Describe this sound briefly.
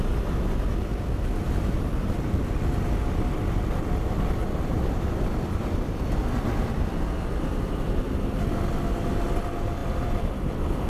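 Yamaha R15 V3 motorcycle riding at speed, its engine note rising and falling with the throttle and gear changes under heavy wind rush on a helmet-mounted microphone.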